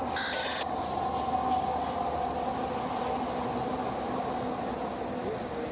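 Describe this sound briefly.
Diesel freight train with two locomotives leading, rumbling across a railroad bridge and getting louder as it comes closer.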